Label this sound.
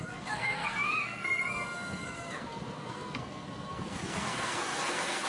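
rooster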